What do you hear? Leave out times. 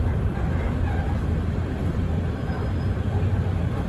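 Mercedes-Benz Citaro city bus driving.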